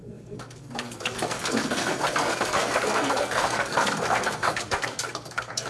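Audience applauding, the clapping building up about a second in and dying away near the end.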